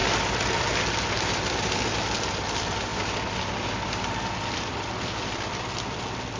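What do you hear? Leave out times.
Tractor engine running steadily while mowing hogweed.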